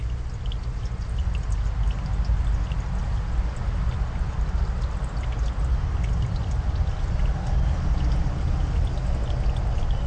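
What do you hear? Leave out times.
Steady outdoor background noise: a low rumble with an even hiss, and faint, short high ticks scattered throughout.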